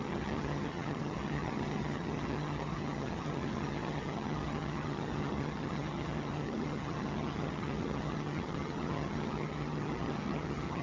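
Waterfall pouring into a pool and the river rapids below it: a steady, unbroken rush of water.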